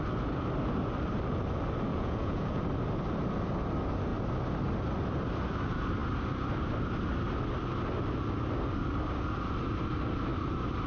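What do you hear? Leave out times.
Royal Enfield motorcycle being ridden at road speed: a steady, unbroken rush of engine, tyre and wind noise.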